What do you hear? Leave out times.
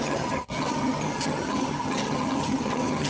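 Hand-cranked wooden automaton: the crank turns a wooden camshaft, and the cams and followers click and rattle as they lift and drop the figures.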